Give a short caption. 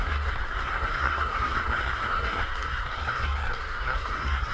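Big Thunder Mountain Railroad mine-train coaster running on its track: a steady rumble of the cars with a continuous mid-pitched whir.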